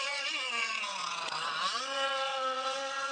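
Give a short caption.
Radio-controlled speedboat's motor whining at high speed as the boat runs across the water, a high, steady pitch.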